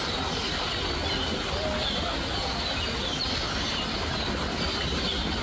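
A steady low rumble with short high chirps recurring over it.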